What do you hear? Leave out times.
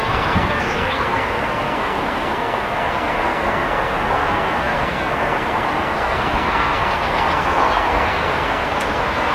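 Jet airliner engines running: a steady, even rush of noise with a faint whine.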